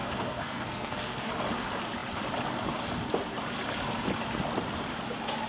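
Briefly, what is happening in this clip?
Small motorboat underway on open sea: a Mercury outboard engine running steadily under wind on the microphone and water washing against the hull.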